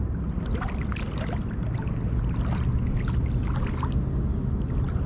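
Water sloshing and splashing lightly around someone wading waist-deep, in scattered small splashes over a steady low rumble.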